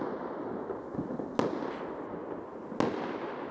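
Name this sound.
fireworks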